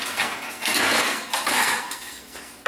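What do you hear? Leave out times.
Aerosol spray paint can being shaken, its mixing ball rattling in quick runs of clicks, with several short bursts of spray hiss in between.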